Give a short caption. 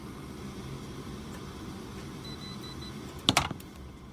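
Gas furnace running with a steady low hum from the draft inducer while a multimeter's continuity beep sounds briefly, showing the pressure switch has closed.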